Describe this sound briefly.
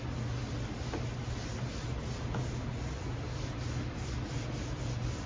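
Foam applicator pad rubbing paste wax over a refinished wood cabinet top in faint, soft, repeated strokes, over a steady low hum.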